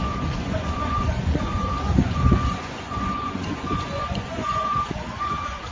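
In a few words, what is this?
backup alarm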